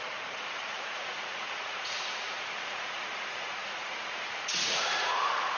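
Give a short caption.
Kendo shinai (bamboo swords) cracking against each other and on armour, with kiai shouts from the fighters.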